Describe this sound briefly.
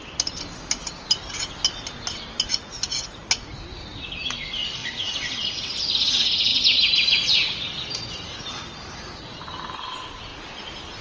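Birds singing outdoors.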